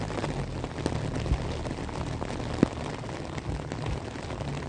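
Steady rain falling, with a few sharp ticks of single heavier drops, one standing out near the end of the third second.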